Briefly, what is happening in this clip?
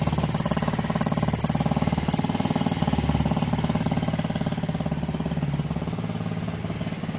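A small engine running steadily.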